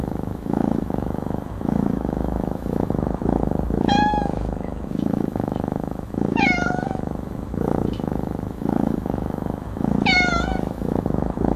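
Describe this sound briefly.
Domestic cat purring steadily, with seven short meows scattered through.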